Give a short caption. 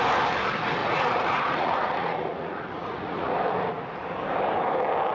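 Jet noise from the twin J79 turbojets of an F-4F Phantom II climbing away at full power with afterburner lit.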